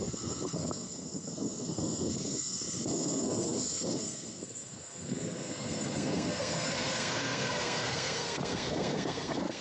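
A freight train hauled by an electric locomotive running past: a steady whooshing hiss that swells as the locomotive comes near, then the rumble and clatter of the wagons rolling by on the rails. Wind buffets the microphone.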